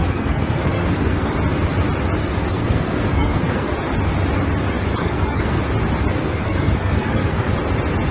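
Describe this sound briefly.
Steady rushing noise of wind and water aboard a moving yacht, even and unbroken, with a low hum underneath.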